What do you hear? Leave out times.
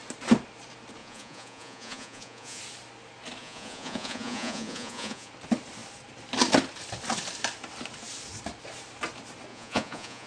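A cardboard shipping box being opened by hand: packing tape peeled and slit with a utility knife, cardboard scraping and flaps rustling.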